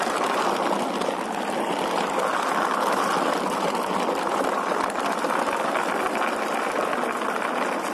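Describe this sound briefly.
Large plastic toy dump truck dragged along the ground on a string, its hard plastic wheels and body rattling and scraping over concrete and grit.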